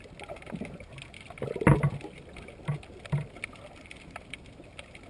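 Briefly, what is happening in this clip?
Sea water heard from a camera underwater along a rocky shore.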